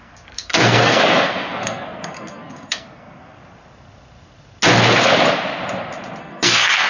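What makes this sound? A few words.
rifle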